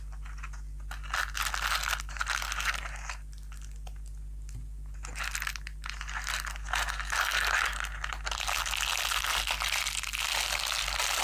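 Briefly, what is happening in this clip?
Thin clear plastic toy wrapper being crinkled and torn open by hand, first in short bursts.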